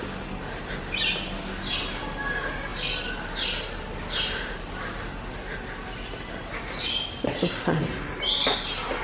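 Cicadas droning steadily in a high band, with a bird giving short falling chirps about once a second. A few sharp knocks near the end.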